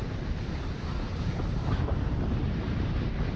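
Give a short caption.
Wind buffeting the microphone of a camera worn by a downhill skier, with the hiss and scrape of skis on groomed, packed snow.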